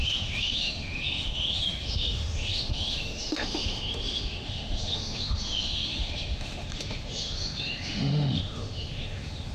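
A steady outdoor chorus of many short, high chirps from birds, with insects among them. A brief low sound comes near the end.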